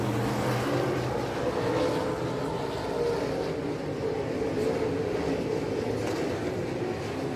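Super Stock dirt-track race cars' engines running together as the field circles the oval: a loud, steady drone with no single car standing out.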